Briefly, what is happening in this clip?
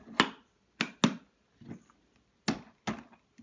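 A tackle box and its contents being handled: a series of sharp clicks and knocks at irregular intervals, some in quick pairs, with light rustling between them.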